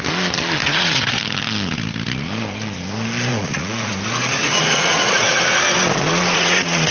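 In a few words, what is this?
rally car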